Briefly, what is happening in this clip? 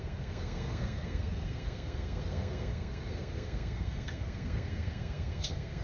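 Street traffic: a steady low rumble of passing motorbikes and vehicles.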